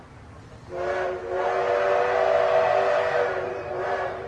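Steam locomotive whistle sounding a short blast, then a long blast of about three seconds, with several tones sounding together.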